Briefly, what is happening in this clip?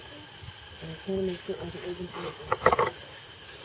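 Steady, high-pitched trilling of crickets.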